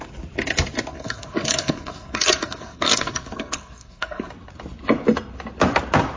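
Irregular metal clicks, clinks and short scrapes of bolts being undone and lifted out of a C8 Corvette's rear hatch support bracket, with a few louder clicks about halfway through and near the end.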